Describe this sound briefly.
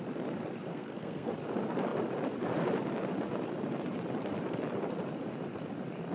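Wind rushing over the microphone of a camera mounted on a moving bicycle, mixed with the rush of its tyres on wet asphalt.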